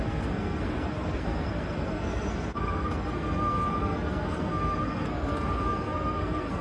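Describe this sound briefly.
Steady background rumble throughout.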